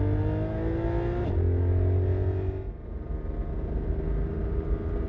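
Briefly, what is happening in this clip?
Porsche 718 Cayman GTS 4.0's naturally aspirated flat-six accelerating hard, its pitch climbing.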